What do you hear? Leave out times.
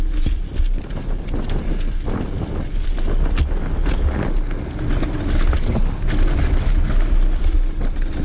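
Knolly full-suspension mountain bike descending a dirt forest trail at speed, heard from a mounted action camera: heavy wind buffeting on the microphone, tyre noise on dirt, and frequent sharp clacks and rattles from the bike over bumps.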